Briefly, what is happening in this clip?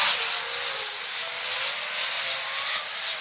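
Road traffic on a dual carriageway, sped up fourfold so the passing vehicles come through as a high-pitched rushing hiss that swells and fades again and again.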